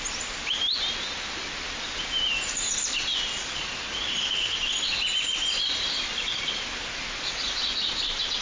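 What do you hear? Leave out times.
Small birds chirping, with many short high-pitched calls and trills overlapping over a faint hiss.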